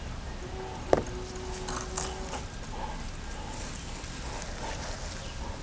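Hands working coarse, gritty bonsai substrate of pumice and crushed granite around a tree's roots, making faint crunching and scraping, with a sharp click about a second in.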